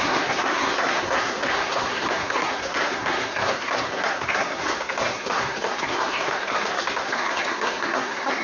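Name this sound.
applause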